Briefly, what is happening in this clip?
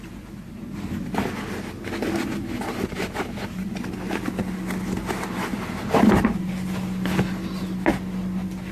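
Handling noise from a hand brushing over and pressing down on a stack of baseball caps: soft fabric rustling with a few sharp knocks.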